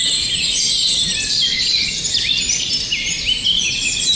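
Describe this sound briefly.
Dense chorus of small songbirds chirping and twittering continuously, many short calls overlapping, over a low background hum of outdoor noise.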